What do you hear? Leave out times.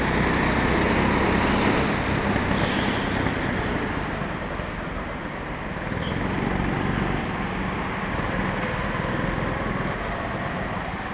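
Go-kart's small engine running at speed, recorded from on board, its note rising and falling as the kart accelerates out of corners and eases into them.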